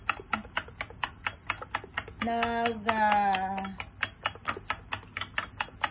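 A fork beating three eggs in a bowl, clicking against its side in a quick steady rhythm of about five strokes a second. About two and a half seconds in, a voice holds a drawn-out note for about a second and a half over the clicking.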